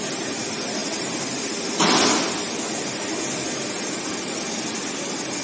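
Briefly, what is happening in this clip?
Steady running noise of a CNC heating-wire sewing machine and the workshop around it.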